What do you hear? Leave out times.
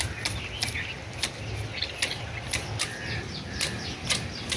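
Hand hedge shears snipping the leafy shoots of a ficus topiary.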